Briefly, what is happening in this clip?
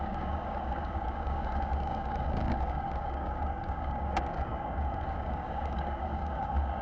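Wind rushing over the microphone of a bike-mounted action camera at racing speed, about 40 km/h, with a steady low rumble and a few sharp clicks.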